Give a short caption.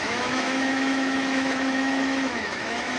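Countertop blender grinding tomatoes, green chillies and yogurt into a wet paste. It runs in about five bursts.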